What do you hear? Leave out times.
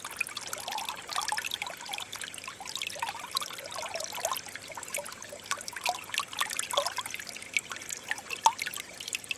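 Shallow stream water trickling and gurgling over stones: a steady wash dotted with many small plops and bubbling sounds.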